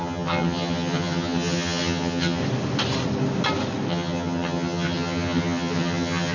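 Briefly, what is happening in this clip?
Minced pork sizzling in a hot wok as a metal spatula stirs and scrapes it, with several sharp clinks of the spatula against the wok over a steady low hum.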